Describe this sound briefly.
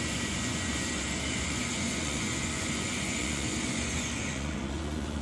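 Steady engine-like rumble with a constant low hum from machinery running on a construction site.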